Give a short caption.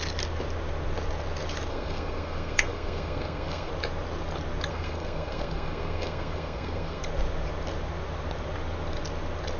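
Close-miked chewing and crunching of an Old El Paso Bold Cheese hard corn taco shell, with scattered sharp crunches.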